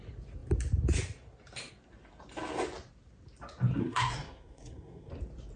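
Boiled crab legs being broken open and eaten by hand: several sharp snaps of cracking shell, with wet squishing and sucking as the meat is pulled out and eaten. A brief low hum of a voice comes right at the start.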